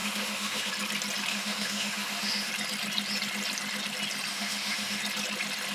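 Meat curry simmering in a wok, a steady bubbling sizzle, with a low steady hum underneath.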